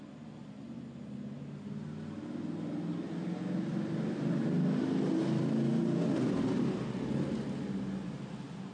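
A motor vehicle passing by, growing louder to its peak about five to six seconds in and then fading away.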